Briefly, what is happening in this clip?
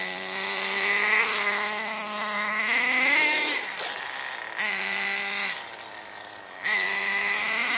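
Radio-controlled car's motor running hard, its pitch rising and falling again and again as it accelerates and slows.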